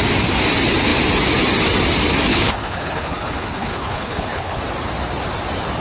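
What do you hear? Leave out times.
Steady rush of water falling at the Krang Shuri waterfall.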